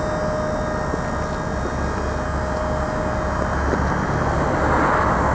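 Electric scissor lift's hydraulic pump motor running steadily as the platform rises, with a thin steady whine and a click about three and a half seconds in.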